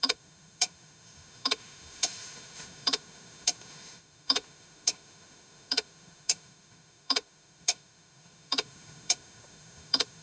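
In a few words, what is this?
ticking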